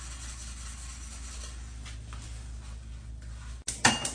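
Low steady hum with faint rubbing at first. Near the end comes a quick cluster of sharp knocks and a brief metallic ring as a small aluminium saucepan is handled on a gas stove burner.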